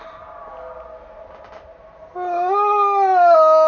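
A pet animal calling: a faint held note, then from about halfway through a loud, long drawn-out call that holds its pitch, stepping down slightly.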